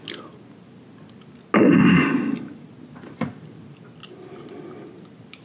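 A man's sudden loud burst of breath about one and a half seconds in, fading within a second, with a few faint clicks around it.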